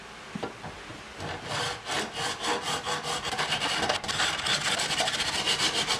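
Flat hand file scraping across a black ABS plastic ring clamped in a bench vise, in quick back-and-forth strokes that begin about a second in and stop about five seconds later.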